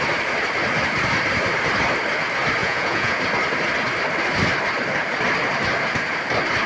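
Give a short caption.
Heavy rain pouring down, a loud, steady, dense patter that does not let up.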